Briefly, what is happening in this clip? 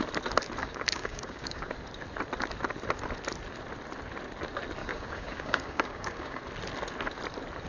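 Bicycle tyres rolling over a sandy dirt track: a steady gritty crunch with many scattered small clicks and crackles.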